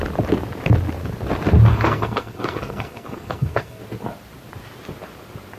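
Wrapping paper crackling and tearing as a present is unwrapped by hand, with handling noise and a couple of dull thumps about a half and one and a half seconds in; the rustling dies down near the end.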